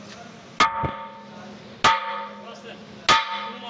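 Three heavy hammer blows, evenly spaced about a second and a quarter apart, on the spoked flywheel of an ammonia compressor, each with a short metallic ring: the wheel is being knocked loose to remove it from its shaft.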